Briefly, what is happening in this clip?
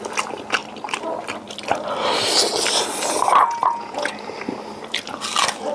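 Close-up wet eating sounds of two people gnawing red-braised pig's trotters: sucking, smacking and chewing on the sticky skin, with many short clicky mouth noises.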